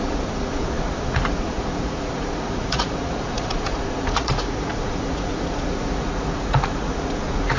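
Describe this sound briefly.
Computer keyboard keystrokes: irregular, sparse typing with pauses between key presses.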